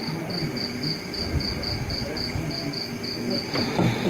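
A cricket chirping steadily at about four chirps a second, faint, with a few soft taps near the end.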